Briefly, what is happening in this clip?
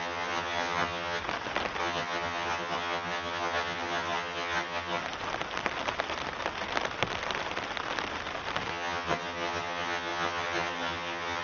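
Steady rain falling on a camping tarp: a dense, even hiss thick with the taps of individual drops.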